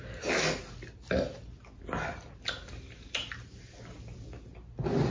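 A woman burping, the loudest burp right at the start, followed by a few breathy exhales and small mouth clicks.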